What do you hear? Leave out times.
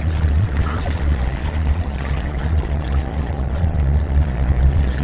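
Low, steady rumble of a passing bulk carrier's engine carrying across the river, mixed with wind buffeting the microphone.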